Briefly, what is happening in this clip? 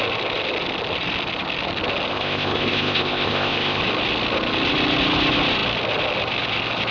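Suzuki DR650's single-cylinder four-stroke engine running under way.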